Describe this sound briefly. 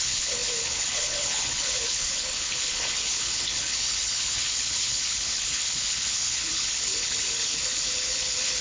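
Pressure cooker venting steam with a steady, high-pitched hiss.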